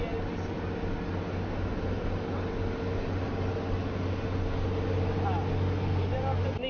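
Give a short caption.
Passenger river launch's engine running with a steady low hum, with faint voices from people aboard.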